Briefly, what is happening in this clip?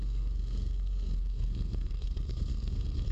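Inflatable hovercraft's engine and lift/thrust fan running steadily as it glides over snow, with its rubber skirt sliding over the surface.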